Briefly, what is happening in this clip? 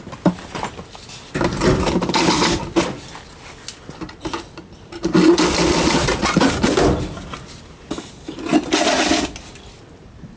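Cordless circular saw cutting into the garage wall in several short bursts, the motor running up with each cut and stopping in between.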